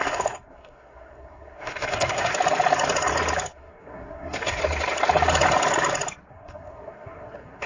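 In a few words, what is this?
sewing machine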